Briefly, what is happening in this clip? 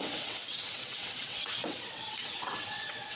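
Thin plastic bag crinkling and rustling as hands rummage in it for vegetables, with a few light knocks.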